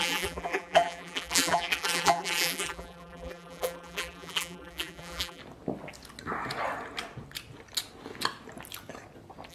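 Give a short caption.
Chopsticks clicking and scraping against an enamel plate in quick, irregular strokes, mixed with the chewing of mouthfuls of rice pilaf.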